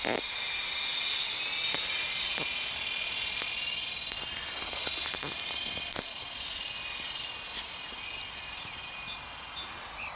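Radio-controlled model helicopter in flight, its motor and rotors giving a steady high-pitched whine that wavers slightly in pitch as it manoeuvres. A single sharp click about six seconds in.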